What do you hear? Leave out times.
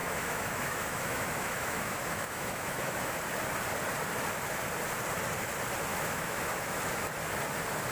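White water of a waterfall cascading over boulders.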